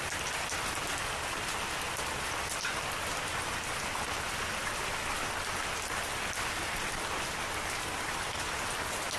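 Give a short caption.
Heavy rain pouring steadily: a dense, even hiss with many scattered sharp taps of single drops striking close by.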